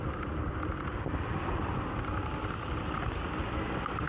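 Loud, steady rumble of road traffic mixed with wind buffeting the microphone.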